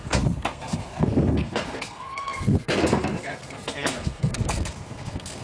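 Footsteps crunching on gravel at a walking pace, with indistinct voices and a brief rising tone about one and a half seconds in.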